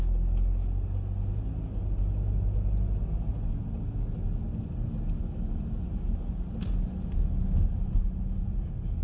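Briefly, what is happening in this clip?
Low, steady road rumble of a car's engine and tyres heard from inside the cabin while driving on snowy streets.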